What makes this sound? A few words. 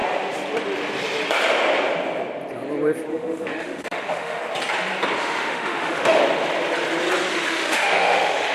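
curling stock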